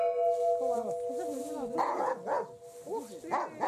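A hanging metal cylinder used as a bell rings on after a single strike, a steady two-note tone that slowly fades. A dog barks over it several times, and voices are heard.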